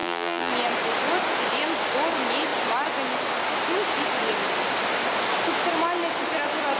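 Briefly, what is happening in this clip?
Steady rushing and bubbling of water from a swimming pool's underwater hydromassage jet churning the surface.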